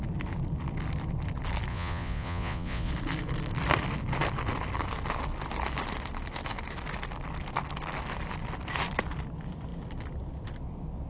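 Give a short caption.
Thin plastic packaging bag crinkling and crackling as it is handled and opened and a flag is pulled out.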